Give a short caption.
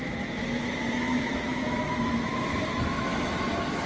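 London Underground S Stock train pulling out and accelerating, its traction motors whining slowly upward in pitch over the wheels running on the rails.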